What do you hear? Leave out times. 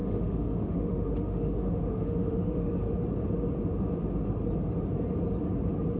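Steady cabin noise of an Airbus A321 in flight, heard inside the cabin: the drone of its jet engines and rushing airflow, with a steady hum running through it.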